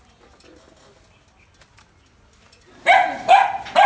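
A dog barking three times in quick succession, about half a second apart, near the end; before that only faint background sound.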